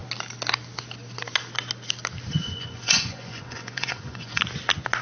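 Scattered clicks and light knocks of a Tokyo Marui Glock 17 airsoft pistol's parts being handled and fitted together by hand, while the inner barrel is put back into the slide. The sharpest click comes about three seconds in, and another near the end.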